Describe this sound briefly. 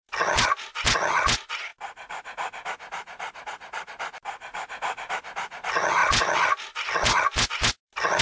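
A dog panting heavily in two bouts, each broken by a quick run of sharp slaps from its jowls flapping as it shakes its head and flings slobber.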